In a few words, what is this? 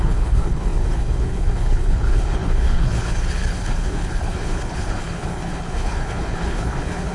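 outboard motor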